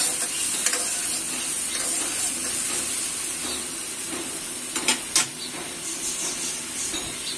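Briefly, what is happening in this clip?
Onion and spice masala sizzling in oil in a metal karahi while a spatula stirs it, scraping and clicking against the pan.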